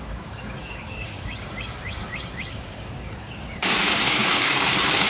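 A bird sings a quick run of about eight short notes over quiet outdoor background noise. About three and a half seconds in, the sound cuts abruptly to a louder, steady rush of running water.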